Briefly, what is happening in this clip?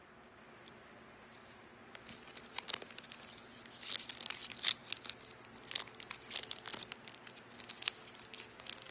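Foil wrapper of a trading-card pack being torn open and crinkled by hand.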